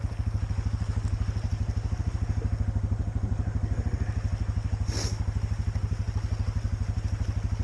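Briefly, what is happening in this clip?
Yamaha ATV's single-cylinder four-stroke engine idling steadily with an even low putter.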